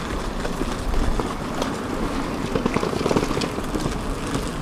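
Footsteps of several people walking on a paved path, short irregular steps and scuffs over a steady outdoor hum.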